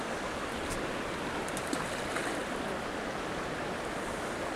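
Steady rush of flowing river water, with one brief plop about two seconds in as a groundbait ball lands in the water.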